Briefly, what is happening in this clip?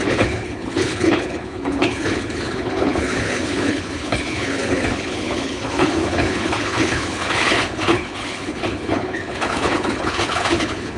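Rake of engineer's open box wagons rolling past at steady speed: continuous wheel-on-rail rumble and clatter of the wagons, with short squealing tones from the wheels now and then.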